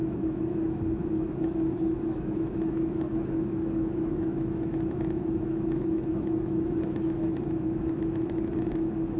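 Cabin noise of an Airbus A330-200 taxiing after landing: the engines running, heard through the fuselage as a steady rumble with one constant hum over it.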